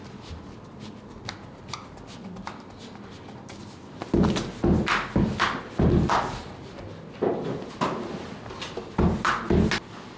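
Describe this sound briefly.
Long thin wooden rolling pin knocking, rolling and clattering on a marble pastry table. After a quiet start comes a quick run of wooden knocks.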